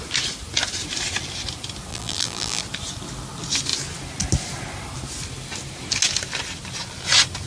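A sheet of origami paper being folded and creased by hand: faint scattered crinkles and short crisp crackles as the folds are pressed, with longer rustling swishes near the end.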